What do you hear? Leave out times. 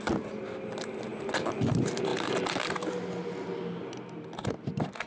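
Packing tape on a cardboard case being slit with a blade.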